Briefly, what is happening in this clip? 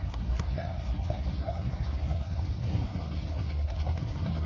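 Drag car engine idling with a heavy, steady low rumble after a burnout at the starting line.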